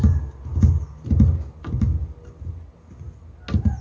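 Soft, deep thumps with light clicks from a close microphone being handled against a bunch of bananas. There are four, about one every half second, then a pause, then two more close together near the end.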